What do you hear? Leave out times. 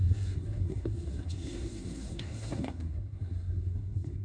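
Phone handling noise.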